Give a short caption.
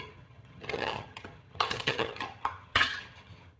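Wooden spatula stirring and scooping cooked rice in a rice cooker pot: irregular scrapes and knocks of the spatula against the pot, some with a short ring.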